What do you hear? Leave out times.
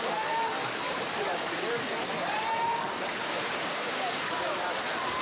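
Splashing of a backstroke swimmer's arms and kicks in a pool, under a steady din of many spectators' voices with shouts rising and falling.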